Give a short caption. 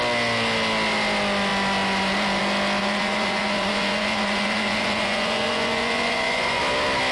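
Honda CB600F Hornet's inline-four engine running while the bike is ridden, its pitch rising and falling smoothly several times as the throttle is rolled on and off, with a steady high whine over it.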